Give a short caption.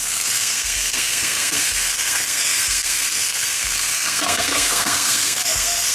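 Halved lobster sizzling in hot oil in a wok, the cut meat side being fried, with metal tongs clicking against the pan as the pieces are turned.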